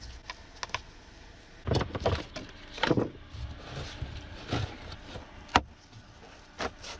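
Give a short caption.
Hands working in a stripped car footwell: an irregular run of clicks, knocks and rattles as plastic interior trim and hand tools are handled, with a few louder knocks.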